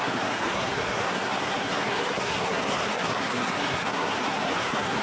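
Small mountain creek running over rocks and riffles: a steady rush of flowing water.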